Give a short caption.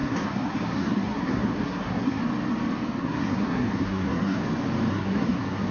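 Propane heat gun running steadily, a constant low rush of gas flame and blower, heating the PVC stretch-ceiling film to make it elastic enough to stretch and fit.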